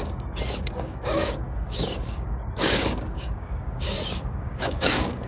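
Redcat Gen8 V2 1/10 scale RC crawler's electric motor and geared drivetrain whirring in repeated short bursts as the throttle is blipped while it climbs.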